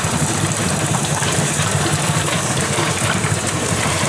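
Oxyhydrogen (HHO) torch flame burning steadily with an even rushing hiss, fed at about 8 liters a minute from an HHO electrolysis cell.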